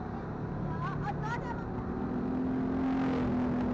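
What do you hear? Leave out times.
Motorcycle engine running steadily while climbing, with wind and road noise.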